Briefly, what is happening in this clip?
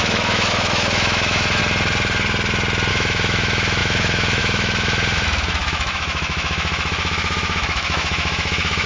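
Garden tractor's single-cylinder Tecumseh snowblower engine running steadily through an open upright exhaust stack.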